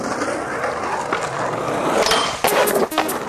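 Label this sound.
skateboard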